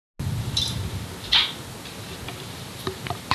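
Silence for the first half-second, then ambience at an outdoor softball field: a low rumble, a single brief loud noise just under one and a half seconds in, and a few faint clicks near the end.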